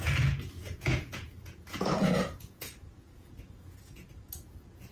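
Ribbon and lace being handled by hand: a few brief rustles and soft handling noises in the first two and a half seconds, then only faint ticks.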